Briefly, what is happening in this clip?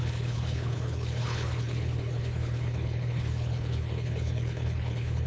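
An engine idling steadily nearby, a deep, even hum with a low regular pulse that does not change pitch.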